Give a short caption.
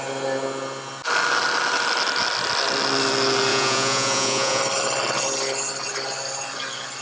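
Angle grinder with a thin cutting disc cutting through PVC pipe. The motor whines steadily.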